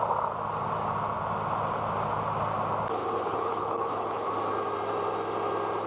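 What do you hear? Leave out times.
Peterson 5000H whole-tree chipper running steadily: a continuous heavy diesel machine drone with a low steady hum.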